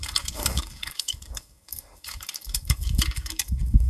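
Chain wire strainer being worked by its lever, its chain links clicking and rattling as it ratchets along to tension barbed fence wire. The clicking stops for about a second partway through, then resumes more densely and louder near the end.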